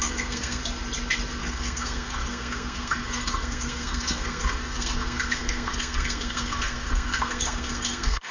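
Steady low hum with faint, irregular small ticks scattered through it, cutting off suddenly near the end.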